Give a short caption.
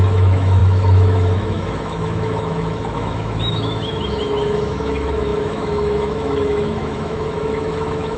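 A steady low hum over a noisy background.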